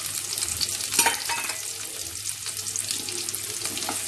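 Chopped onion sizzling and crackling in hot mustard oil in a non-stick kadai as it starts to fry, stirred with a spatula, with one sharper click about a second in.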